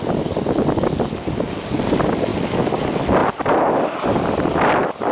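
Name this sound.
wind noise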